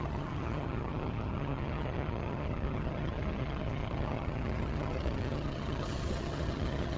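Heavy rain and wind pounding the microphone in a steady loud rush, over the low running of a fire engine. A brighter hiss comes in about five and a half seconds in.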